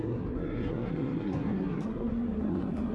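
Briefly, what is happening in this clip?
Sand rail engine running at speed, its pitch rising and falling repeatedly.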